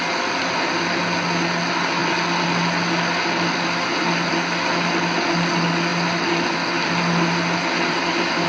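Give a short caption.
Electric mixer-grinder running steadily at full speed, blending jamun fruit with water and crushed ice into juice.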